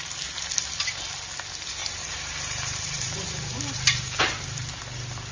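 Vegetarian spring rolls (chả giò) sizzling as they fry in hot oil, with a steady low hum underneath. A couple of sharp clicks come about four seconds in.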